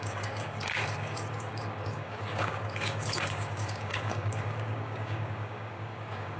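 A paper bill rustling as it is unfolded and handled, in a few brief crackles, the sharpest about a second in, over a steady low hum.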